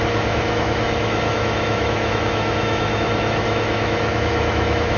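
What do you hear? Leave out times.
2005 Chrysler 300's engine idling steadily.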